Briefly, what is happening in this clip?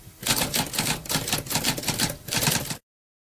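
Typewriter keys clacking in a rapid run of strokes.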